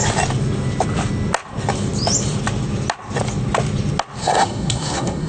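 Knife chopping lemongrass stalks on a wooden cutting board: four sharp chops about a second or so apart, with lighter knocks of the blade in between.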